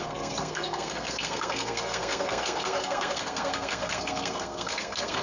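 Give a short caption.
Blended june plum and ginger juice pouring and trickling through a metal mesh strainer into a plastic jug, with a spoon stirring the pulp in the strainer and clicking against the metal. A few louder knocks come through.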